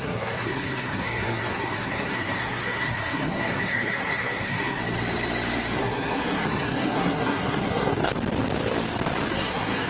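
Mi-17 military transport helicopter lifting off close by: steady, heavy rotor and twin-turbine noise, with a high turbine whine that swells through the first half and then fades as it climbs away.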